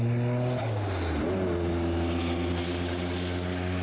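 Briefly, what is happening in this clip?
Twin-turbo V6 of a Noble M12 RSR race car under power, its note rising slowly as it approaches.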